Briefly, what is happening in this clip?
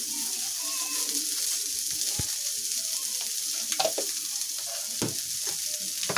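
Chopped onion, green chilli and turmeric sizzling steadily in oil in an aluminium kadai.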